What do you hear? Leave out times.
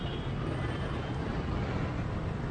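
Steady low rumble of riding a motorbike through city traffic: engine and road noise that holds the same level throughout.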